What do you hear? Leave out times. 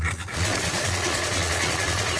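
A broad steel blade cutting and shaving the point of a wooden spinning top against a wooden plank.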